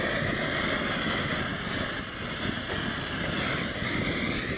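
Ground fountain firework spraying sparks with a steady hiss, a few faint crackles mixed in.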